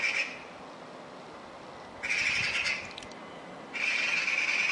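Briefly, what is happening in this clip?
Eurasian magpie chattering.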